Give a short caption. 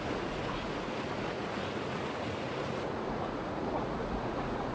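Steady rush of river water tumbling over rocky rapids.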